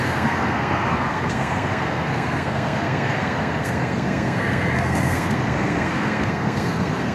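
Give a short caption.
Steady outdoor background noise: a continuous low rumble and hiss of the kind distant road traffic makes, with no distinct events.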